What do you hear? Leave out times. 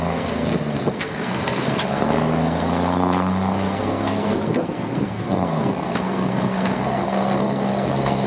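Heavy diesel lorry engine labouring under full load while dragging a tractor-pulling sled. It climbs in pitch, drops back and climbs again.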